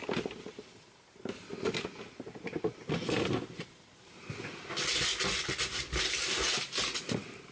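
Cardboard boxes and packaging being handled: scattered knocks and scrapes as a boxed item is put down, then denser rustling from about halfway as the next item is dug out of the box, with a sharper knock near the end.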